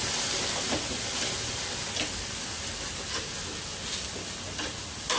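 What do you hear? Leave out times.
Sliced vegetables sizzling hard on a hot barbecue grill.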